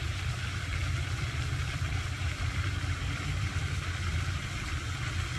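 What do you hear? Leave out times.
Floating lake fountain running: a steady hiss of spraying and falling water over a continuous low rumble.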